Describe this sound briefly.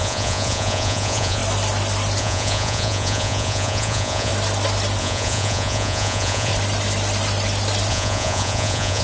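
Aquarium water running steadily from a submerged PVC filter return pipe, trickling and bubbling into the tank over a steady low pump hum.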